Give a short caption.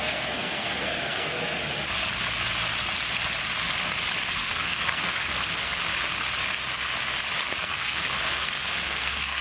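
Whole chickens frying in ghee in a large iron kadai.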